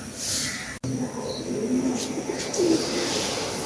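A bird calling in several short, low notes over a soft room hiss, after a brief dropout in the sound about a second in.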